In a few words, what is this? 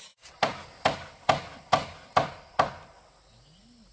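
hammering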